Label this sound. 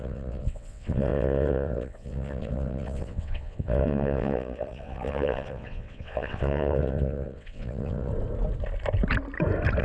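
underwater water noise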